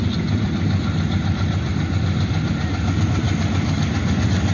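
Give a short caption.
Twin ALCO diesel locomotives hauling a passenger train.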